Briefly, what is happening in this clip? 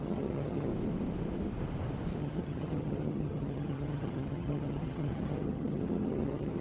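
Steady wind rush buffeting the microphone of a motorcycle rider at road speed, a loud even roar with no distinct engine note standing out.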